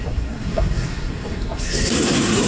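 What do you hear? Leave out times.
White silkie hen clucking softly under a wire basket cover.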